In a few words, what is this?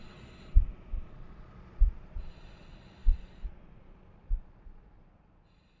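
heartbeat sound effect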